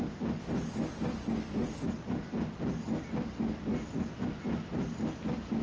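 Steam locomotive chuffing steadily as it runs along the line, a regular beat of about three puffs a second.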